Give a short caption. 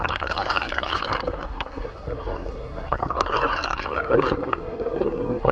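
Underwater noise recorded by a diver's camera: gurgling, rushing water and bubbles.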